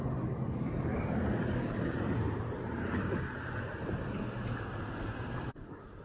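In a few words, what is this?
traffic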